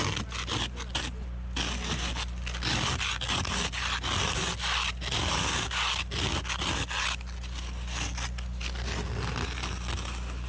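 Plastic ice scraper on a handheld snow brush scraping packed snow and ice off a car windshield in repeated rough strokes, heaviest for the first seven seconds or so and lighter after. A steady low engine hum runs underneath.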